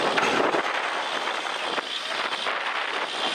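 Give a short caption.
Truck-mounted borewell drilling rig running: a loud, steady mechanical noise with no clear pitch.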